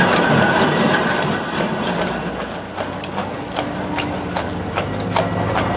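Hooves of a heavy draught horse clip-clopping on the road as it pulls a horse tram, with the rattle of the tramcar's wheels running along street rails. The passing tram is loudest at first and fades, while the hoof strikes grow sharper near the end.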